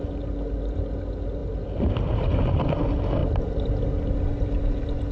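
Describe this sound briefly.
Underwater water noise.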